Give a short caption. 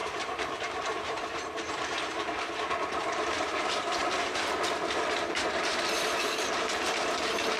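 Narrow-gauge (760 mm) steam locomotive hauling a short train, its exhaust and the wagons' wheels clattering over the rails in a continuous rumble.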